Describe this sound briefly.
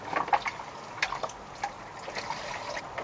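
Water splashing and trickling in a plastic tub as a wet miniature schnauzer is scrubbed by hand, a run of small irregular splashes and drips.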